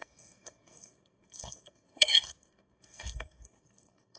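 Close-miked chewing of a mouthful of crunchy lettuce salad: scattered soft crunches and mouth clicks, with one louder sharp crunch a little past two seconds in and a dull low knock about a second later.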